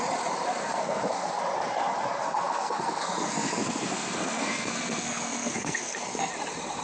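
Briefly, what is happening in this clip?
Steady rush of wind and road noise at highway speed, heard through an open car window, with rapid irregular buffeting.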